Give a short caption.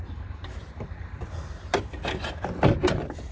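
Hand work fitting a new oxygen sensor and its wiring lead under a car: scattered clicks and knocks.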